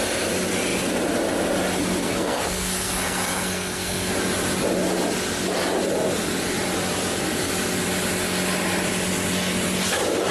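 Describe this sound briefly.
Electric pressure washer running with a steady hum, its high-pressure jet hissing and spattering against a mud-caked car body.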